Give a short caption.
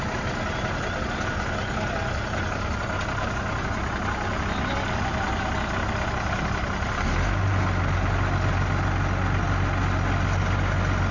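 Engine of a borewell drilling rig truck running steadily.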